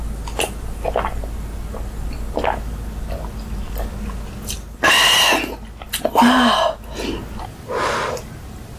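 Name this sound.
pouring soda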